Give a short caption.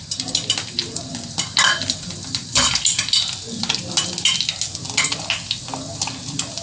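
Zalabia batter balls frying gently in a stainless pan of oil that is still fairly cool, giving a soft sizzle. Irregular sharp clicks and ticks run through it as the batter is squeezed in from a plastic bottle.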